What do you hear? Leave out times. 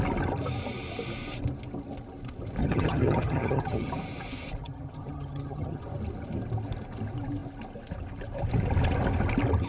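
Scuba diver breathing through a regulator underwater.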